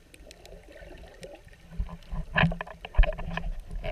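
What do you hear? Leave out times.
Water heard from underwater.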